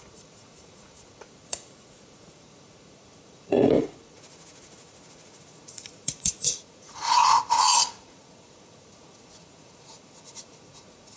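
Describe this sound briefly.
Flour sifted through a metal sieve into a plastic bowl: scattered knocks and clinks as the sieve is handled and tapped.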